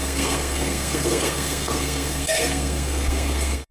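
Sliced onions and bay leaves frying in oil in an open pressure cooker, sizzling steadily while a metal ladle stirs and scrapes against the pot, with one sharp knock about two and a half seconds in. The onions have been fried soft.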